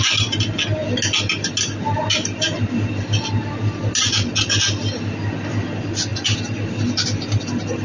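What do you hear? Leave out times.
Bristle brush scrubbing inside the cylinder of a sauce dispenser pump, in bursts of scratching with light clinks. A steady low hum runs underneath.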